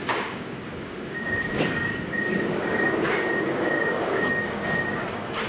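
Milan Metro Line M5 driverless train running through a tunnel, heard from inside the front car: a steady rumble of wheels on rail with a sharp click about every second and a half. A high pulsing tone runs for about four seconds in the middle.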